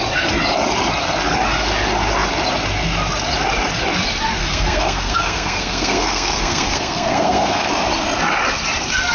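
Water from a garden hose spraying and splashing onto the leaves and potting soil of potted plants, a steady hiss, with brief animal calls in the background.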